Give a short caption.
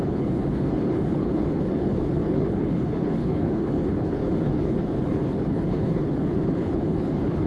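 Steady cabin noise inside an Airbus A320neo in flight: a low, even drone from its CFM LEAP-1A turbofans mixed with the rush of air over the fuselage, heard from a window seat over the wing.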